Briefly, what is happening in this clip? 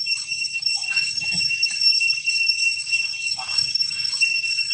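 A chorus of insects in the trees, droning at several high pitches with a fast steady pulse that runs on without a break.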